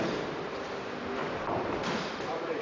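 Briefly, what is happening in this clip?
Boxing gloves thudding as punches land in sparring: a few sharp hits.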